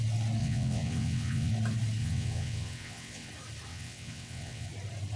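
Small snakehead (shol) fish frying in mustard oil in a wok: a steady sizzling hiss, with a few light scrapes of a spatula. A low steady hum runs underneath.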